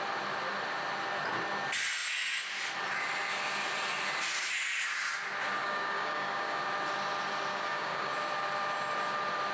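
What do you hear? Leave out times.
Weeke BMG111 (Venture 108M) 5-axis CNC machining centre running while machining a wooden workpiece.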